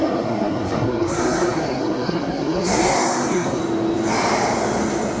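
Electric subway train standing at the platform with a steady hum, and three sharp hisses of compressed air about a second apart as its doors open, the middle one the loudest.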